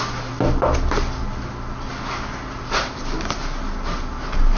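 Trading card being slid into a soft plastic penny sleeve and a rigid plastic toploader: scattered crackles and clicks of handled plastic, the sharpest about a second in, with a low thump near the end.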